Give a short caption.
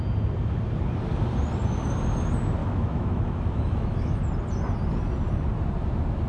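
Streetcar running.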